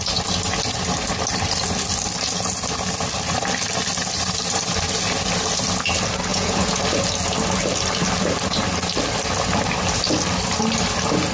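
Banana-flower (vazhaipoo) vadas, patties of coarsely ground chana dal batter, deep-frying in hot oil in a wok: a steady sizzle and bubbling hiss with many small crackles.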